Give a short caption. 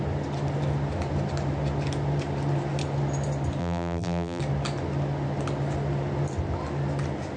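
Electric fan running with a steady hum, under scattered light clicks and taps from small glitter containers being handled.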